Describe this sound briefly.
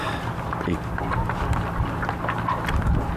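Fingers pressing along the plastic press-seal of a waterproof tablet pouch to close it: scattered small clicks and rubbing, over a steady low hum.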